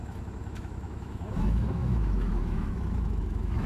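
Heavy truck's engine running, then revving much harder about a second in and holding there until near the end, straining as the truck sits sunk in soft ground.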